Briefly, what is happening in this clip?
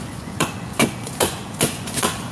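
A hatchet chopping glancing strokes down the side of an upright wooden pole, shaving it flat on one face.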